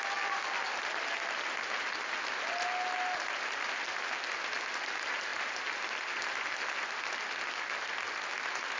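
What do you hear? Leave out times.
Audience applauding steadily, with a few short shouts from the crowd rising above the clapping.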